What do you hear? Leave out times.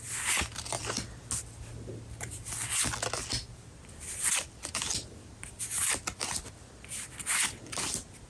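Pokémon trading cards being handled and flipped through one at a time.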